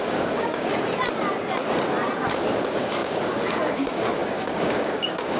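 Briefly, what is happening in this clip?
Aerial fireworks bursting overhead in a string of bangs and crackles.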